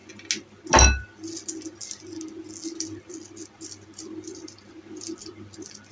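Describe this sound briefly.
Handling sounds of a plastic modak mould being filled over a glass mixing bowl.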